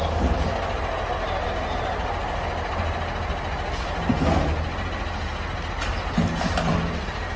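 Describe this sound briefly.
Front-loader garbage truck running with its diesel engine droning steadily while its hydraulics pick up a metal dumpster.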